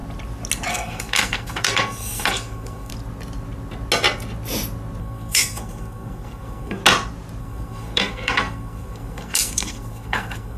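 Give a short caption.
Metal tongs, kitchen scissors and chopsticks clicking and scraping on a tabletop grill plate as beef is cut and turned.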